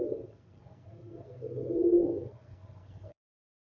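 A bird cooing: two low calls about two seconds apart, then the sound cuts off suddenly.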